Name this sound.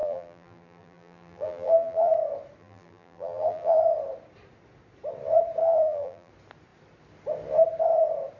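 dove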